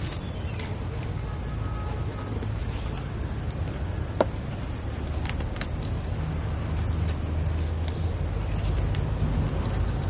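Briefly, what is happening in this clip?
Forest insects shrilling in a steady, high, unbroken chorus.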